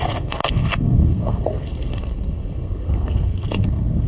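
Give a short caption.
Footsteps wading through shallow water, sloshing unevenly.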